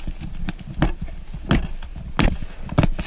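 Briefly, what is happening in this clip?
A plastic DVD case being handled and turned over in the hands.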